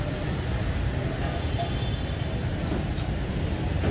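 Steady low rumble of busy street traffic.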